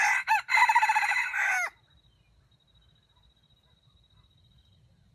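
A junglefowl rooster crowing once: a short crow of under two seconds with a brief break near the start, ending in a falling note.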